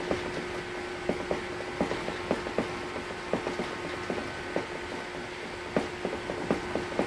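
Inside a 115 series 1000 electric multiple unit running at steady speed: a constant hum from the MT54 traction motors and gearing over the rumble of the wheels. Irregular clicks and creaks from the car come two to four times a second.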